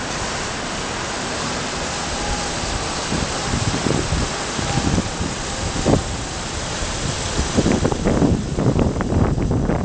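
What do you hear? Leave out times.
Wind blowing across the camera's microphone: a steady rushing hiss.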